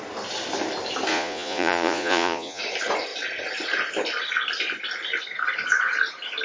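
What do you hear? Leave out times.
Wet pounded palm-nut pulp and hot water sloshing and splashing as they are poured from one plastic bowl into another over a pot, with hands squeezing the pulp. This is the washing-out of the palm-fruit juice for banga soup.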